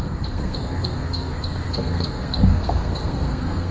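A bird calling in a steady run of short, falling whistled notes, about three a second, that stops a little after three seconds in.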